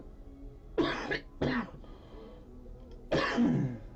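A person coughing: two quick coughs about a second in, then one more near the end.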